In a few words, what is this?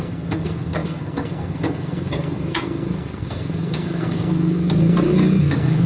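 motor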